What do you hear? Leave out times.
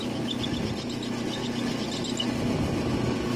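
Drill press running with a Dremel grinding stone in the chuck, grinding down the top face of a steel solid valve lifter cup to reduce valve lash. A steady motor hum runs throughout.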